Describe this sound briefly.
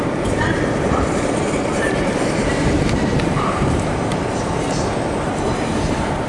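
A passenger train approaching along the station lines, a steady rumble with faint voices in the background.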